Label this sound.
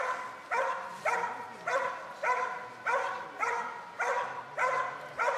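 dog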